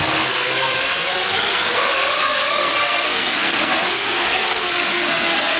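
Several 1/8-scale nitro truggies' small glow-fuel two-stroke engines buzzing and revving together as they race, many high whines rising and falling over one another without a break.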